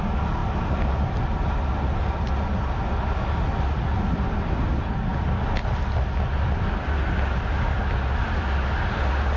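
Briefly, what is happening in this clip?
Steady wind noise on the microphone of a camera mounted on a road bike racing at about 28 mph: a low rumble with a faint steady whir above it.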